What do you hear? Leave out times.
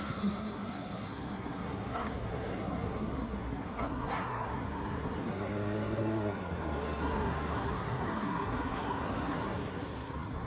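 Electric street tram running past on its rails with its rolling noise and motor hum, road traffic alongside.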